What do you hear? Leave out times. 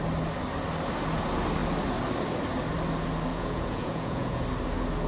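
Chiltern Railways diesel multiple unit arriving at a platform. Its engines hum steadily and grow louder as it draws alongside and slows.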